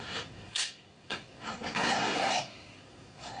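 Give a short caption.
Cardboard shipping box being pried and torn open by hand: irregular rustling, scraping and tearing of the flaps, with a few sharp cracks and knocks.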